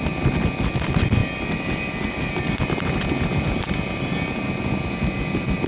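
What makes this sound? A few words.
utility blade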